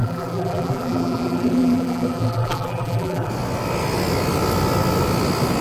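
Window air conditioner running, heard at its outdoor back end: a steady hum and whir from the compressor and condenser fan, with one low tone dropping out about three and a half seconds in. The owner puts the noise down to something inside the unit.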